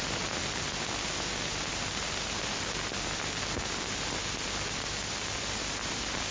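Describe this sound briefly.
Steady hiss of an old film soundtrack.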